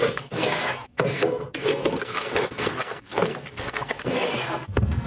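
Crinkly plastic snack pouches rustling and sliding against a hard plastic storage box as they are packed in by hand, in repeated swishing strokes with short pauses. About four and a half seconds in, a deeper, steadier noise takes over.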